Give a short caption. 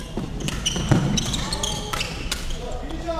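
Badminton play in a large, echoing sports hall: sharp racket strikes on the shuttlecock and footfalls on the wooden court.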